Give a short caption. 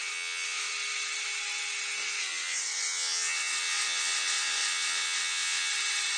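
Electric pressure washer running, a steady motor whine that steps up and down in pitch now and then, over the hiss of its water spray.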